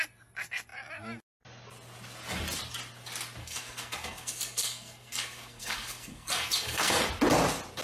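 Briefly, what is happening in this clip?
A ginger domestic cat yowling repeatedly: about six long, drawn-out meows with a wavering pitch, with short pauses between them.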